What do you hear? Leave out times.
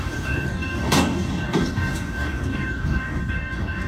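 Freight train flatcars rolling past with a steady low rumble, joined by a constant high-pitched ringing tone.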